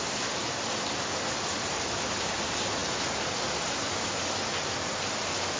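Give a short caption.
Heavy rain pouring steadily, a dense even hiss.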